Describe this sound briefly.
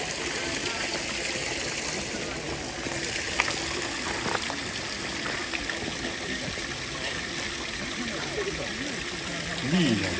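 Steady trickle of a small garden stream.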